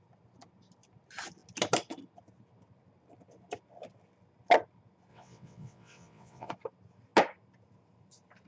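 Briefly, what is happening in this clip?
Hands opening a cardboard hockey-puck box and handling the plastic puck case inside: scattered taps, scrapes and cardboard rustling.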